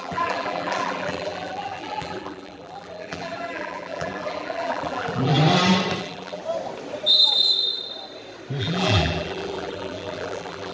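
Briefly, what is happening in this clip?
Basketball game on a concrete court.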